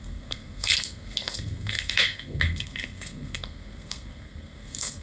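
Plastic piping bag crinkling and crackling as it is squeezed and wrung out to empty the slime, in a string of sharp crackles that are loudest about two seconds in and again near the end.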